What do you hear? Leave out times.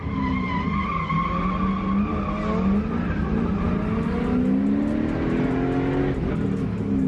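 Drift car heard from inside its cabin on a drift run.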